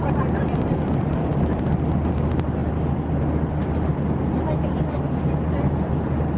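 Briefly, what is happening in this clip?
Airliner cabin noise in flight: a loud, steady low roar of engines and airflow.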